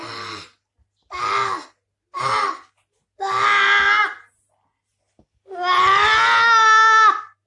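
A toddler boy screaming in play: four short cries that grow louder, then one long, loudest scream about five and a half seconds in.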